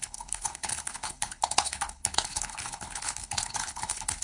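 Rapid, continuous typing on a Razer Huntsman V2 tenkeyless gaming keyboard with linear optical switches: a fast run of key clacks.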